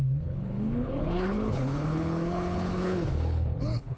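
BMW M6's twin-turbo V8 pulling hard under acceleration, heard from inside the cabin. The engine note climbs, drops sharply at an upshift about one and a half seconds in, climbs again, then falls away just past three seconds.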